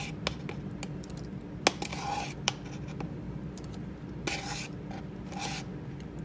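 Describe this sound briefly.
Metal measuring spoon scooping baking powder from its can, with sharp clicks against the can and a few short scrapes.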